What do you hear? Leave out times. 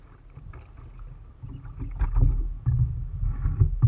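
Kayak noise on the water: repeated low rumbling thumps and sharp knocks on the plastic hull, heard through a camera mounted on the bow.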